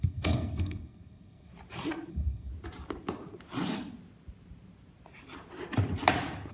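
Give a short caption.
DJI Phantom 4 Pro flight batteries being pulled out of and pushed back into a foam carrying case: several short scrapes of hard plastic rubbing against foam, with a few light clicks.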